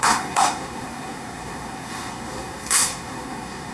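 A raw egg knocked three times in quick succession against the edge of a bowl to crack the shell, then one more short crack about three seconds in.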